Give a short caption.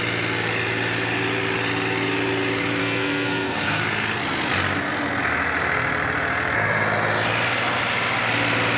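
Farm tractor's diesel engine running steadily as it pulls a trolley loaded with sugarcane, its note shifting a few times.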